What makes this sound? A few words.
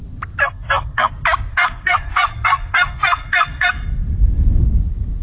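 turkey call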